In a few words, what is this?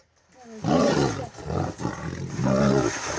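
tiger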